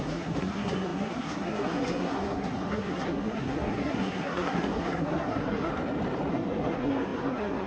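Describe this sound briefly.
GWR pannier tank steam locomotive 1369 passes close with its train of coaches rolling by. The wheels click over the rail joints.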